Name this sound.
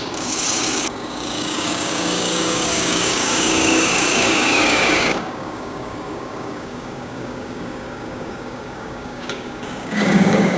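wood lathe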